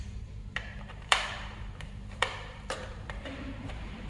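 A few sharp clicks and taps from a small screwdriver working a screw in a plastic toy remote control, the loudest about a second in, over a steady low hum.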